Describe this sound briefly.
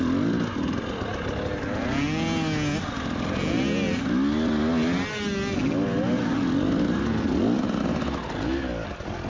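FPV racing quadcopter's brushless motors and propellers whining, the pitch swooping up and down again and again as the throttle is punched and eased.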